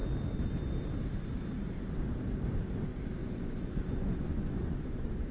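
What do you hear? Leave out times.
Big-displacement motorcycle engine pulling hard.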